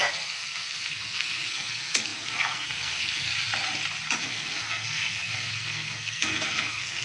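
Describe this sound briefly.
Sliced radish frying with onions in hot oil in a kadai: a steady sizzle, with scattered clicks and scrapes of stirring against the pan.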